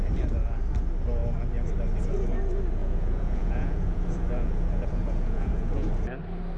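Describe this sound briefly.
Indistinct chatter of a group of people talking at once, over a loud, steady low rumble.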